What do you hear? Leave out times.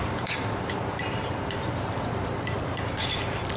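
A metal fork stirring mashed avocado in a bowl, with scattered light clinks of the fork against the bowl.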